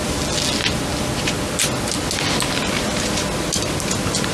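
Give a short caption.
Pleaser Flamingo-800-20 8-inch patent platform heels being walked in on carpet: scattered light ticks and creaks at an irregular pace over a steady low room hum.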